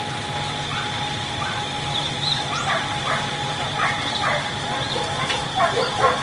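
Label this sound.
dog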